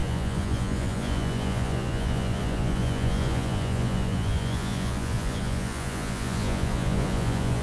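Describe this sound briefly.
Loud, steady rush of wind and road noise on a vehicle-mounted camera's microphone at road speed, with a faint high whine that wavers in pitch.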